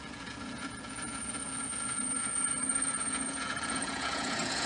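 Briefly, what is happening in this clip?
Drill press running as its bit drills into a thin brass crash cymbal.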